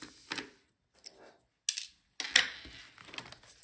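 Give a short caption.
Scattered clicks, scrapes and knocks of an Alienware x17 R1 laptop being taken apart by hand: a screwdriver working the hinge screws and the display assembly and chassis parts being shifted and set down on a table.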